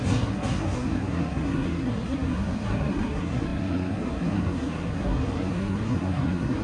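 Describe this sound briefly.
Interior running noise of an R160A New York City subway car moving through a tunnel.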